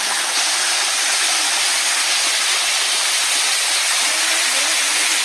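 Small waterfall in a mountain stream, water cascading over rock slabs into a shallow pool with a steady rushing sound.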